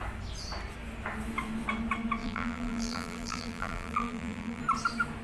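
A white rooster making short, soft chirps and clucks, sparse at first and coming in quick clusters in the second half, over a steady low hum.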